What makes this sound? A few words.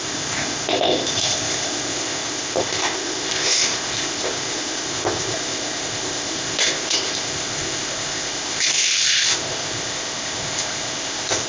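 ladle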